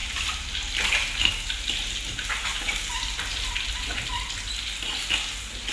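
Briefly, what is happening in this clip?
Pan of hot liquid sizzling steadily as ground spice paste is scraped into it from a stone mortar, a metal spoon scratching and tapping on the stone.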